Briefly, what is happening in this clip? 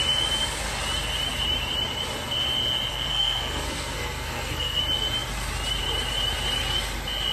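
Fire apparatus engines running steadily in a low, continuous rumble at a fire scene.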